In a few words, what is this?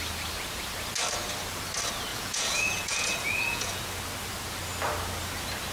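antenna mast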